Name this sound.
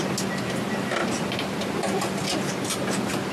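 cordless screwdriver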